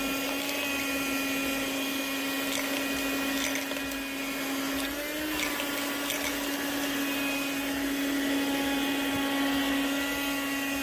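A 12-volt handheld car vacuum cleaner's motor running with a steady whine as it sucks up coins, its pitch wavering briefly about halfway through. A few short clicks come as the coins rattle into the clear dust cup.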